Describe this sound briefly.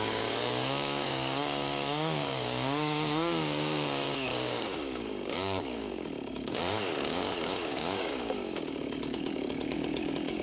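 Chainsaw cutting down into a log, making the vertical side cuts of a square notch. The engine speed wavers up and down as the chain bites into the wood.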